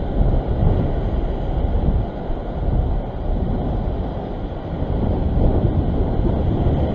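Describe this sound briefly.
Wind buffeting the microphone over the steady wash of ocean waves breaking against a rock ledge, swelling and easing with each set.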